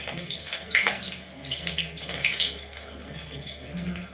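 A hand squishing and slapping thick, wet pakora batter in a plastic bowl, with irregular squelches.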